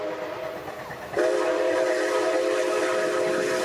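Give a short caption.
Canadian Pacific 2816, a Hudson steam locomotive, blowing its chime steam whistle in a series of long and short blasts as it approaches and passes.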